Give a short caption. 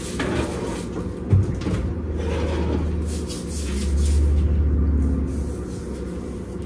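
Kitchen cabinet doors and drawers being opened and shut while cookware is taken out.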